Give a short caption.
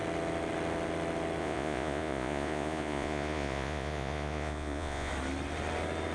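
Paramotor engine and propeller running steadily in flight.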